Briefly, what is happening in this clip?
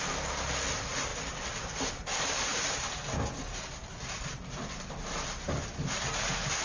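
Plastic packaging bag rustling and crinkling as an oven toaster is worked out of it, in uneven bursts with brief pauses.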